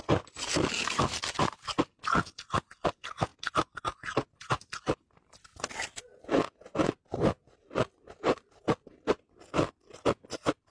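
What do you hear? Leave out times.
Crushed ice crunched and chewed between the teeth close to the microphone.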